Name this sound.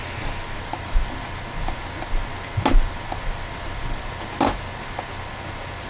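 room tone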